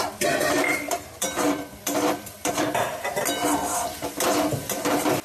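Metal utensil stirring a thick spice paste in a kadai, scraping and clanking against the pan about twice a second, stopping shortly before the end.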